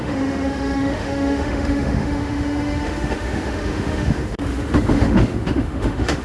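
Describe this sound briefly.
Electric tram of the Seaton Tramway running along its track, heard from on board. There is a steady low rumble and a motor hum with a faint whine that rises slightly as it gathers speed.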